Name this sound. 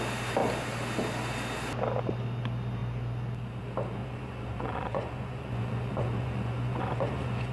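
knife chopping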